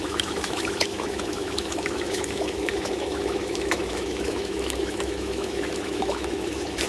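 A crowd of koi splashing and slurping at the pond surface, many small wet pops and splashes over a steady rush and low hum of running water.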